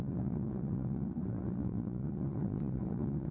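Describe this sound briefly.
Boeing 737-800 cabin noise during the climb after takeoff: a steady, loud, low rumble of the CFM56 engines and air rushing past the fuselage, heard from a seat over the wing.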